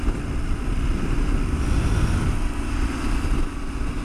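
Motorcycle running at a steady cruising speed, its engine rumble under a constant rush of wind on the microphone.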